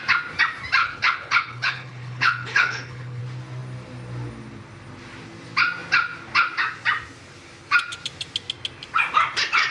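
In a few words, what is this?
dog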